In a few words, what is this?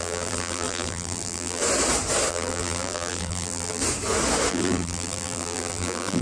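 carpet rake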